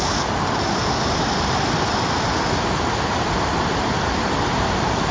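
Steady low rumble of road traffic, even and unbroken.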